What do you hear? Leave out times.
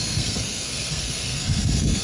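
Wind rumbling on the microphone.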